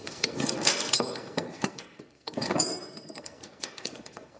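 Tie-down chain links rattling and clinking as the chain is pulled and handled, in two bouts of clatter: one at the start lasting about a second, another about two and a half seconds in.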